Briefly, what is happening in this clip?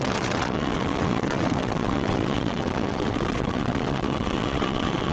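Flex-wing microlight trike's engine running in flight with steady wind rush past the open cockpit, descending on approach to land. The engine note strengthens and eases off several times.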